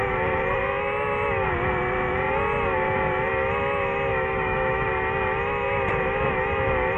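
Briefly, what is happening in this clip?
DJI FPV drone's motors and propellers whining steadily in flight, the pitch wavering a little and dipping briefly as the throttle changes.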